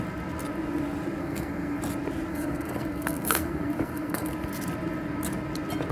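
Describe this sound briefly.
Light clicks and rustles of hands handling thin cones and crisp vegetable fries on a steel counter, scattered and irregular.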